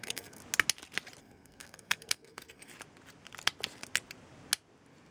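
Small scissors snipping through the plastic backing of a self-adhesive rhinestone sheet, cutting off single stones: a string of sharp, irregular snips and clicks, with a short pause near the end.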